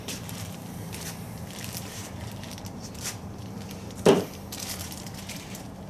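A plastic parts bag holding new fork seals rustling and being handled on a workbench, with scattered light clicks and knocks and one louder knock about four seconds in.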